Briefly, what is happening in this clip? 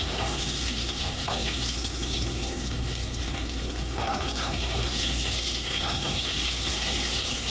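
Oat-coated herring frying in a pan of hot oil: a steady sizzle.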